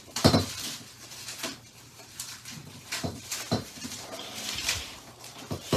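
Sections of a pre-lit artificial Christmas tree being handled: plastic branches rustling and clear plastic wrapping crinkling, with a few light knocks as the pieces are moved.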